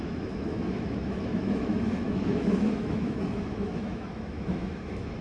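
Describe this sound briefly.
Yokohama Municipal Subway 3000R-series train with Mitsubishi IGBT-VVVF traction running at speed, heard inside the carriage.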